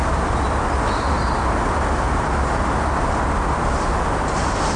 marseille, au calme
sur les hauteurs de marseille lors du tournage de vieille canaille
Marseille, France